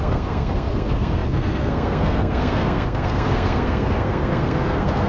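Loud wind buffeting the microphone of a camera on an electric dirt bike riding along a dirt trail, mixed with the rumble of tyres on loose dirt. The hiss thins briefly near the end.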